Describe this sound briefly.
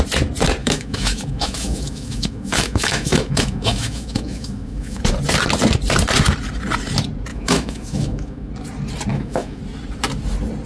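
Tarot deck being shuffled by hand: several short spells of quick card snaps and slides with pauses between.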